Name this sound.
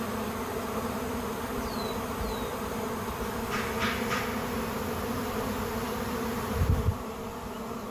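insect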